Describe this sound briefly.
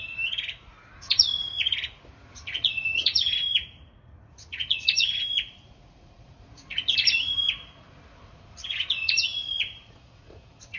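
Caged sâu đầu đỏ songbirds singing against each other in a contest.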